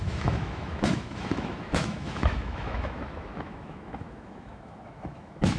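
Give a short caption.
Aerial fireworks shells bursting in quick succession: a rapid string of sharp bangs, each trailing off in echo.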